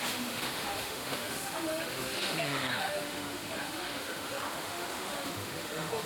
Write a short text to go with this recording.
Inside the shopping mall Limbecker Platz. The sound of people and cooking in the fast food department first floor. Im Einkaufszentrum Limbecker Platz. Der Klang von Menschen und diversen Fast Food Küchen in der Essensabteilung auf der ersten Etage. Projekt - Stadtklang//: Hörorte - topographic field recordings and social ambiences